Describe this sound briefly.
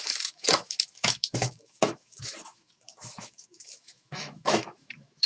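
Plastic wrapping being torn and crinkled off a sealed box of trading cards, in a quick run of irregular crackles and rips.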